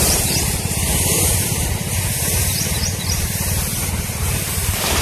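Tractor engine running steadily to drive a spray pump, a fast even low chugging, with a steady hiss over it.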